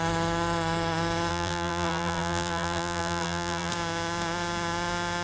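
Pulsed MIG welding arc running steadily while a socket is welded onto a steel pipe: an even, buzzing hum over a constant hiss.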